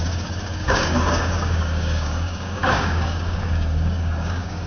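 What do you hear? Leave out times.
Tracked hydraulic excavator's diesel engine running steadily, with several sharp crashes and clatters of rubble as it works a pile of demolition debris.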